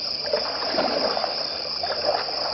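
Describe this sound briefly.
Steady high-pitched chorus of crickets, with irregular sloshing and splashing of water as a hippo wades through shallow water.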